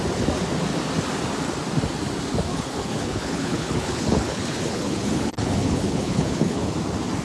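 Steady rushing outdoor noise of wind buffeting the phone's microphone, mixed with surf, with gusty low rumbles. The sound briefly drops out about five seconds in.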